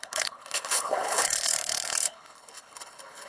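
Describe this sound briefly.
Corded hammer drill boring out steel ball-joint rivets, running in repeated bursts that start and stop, with a whine that wavers in pitch, in sped-up timelapse playback.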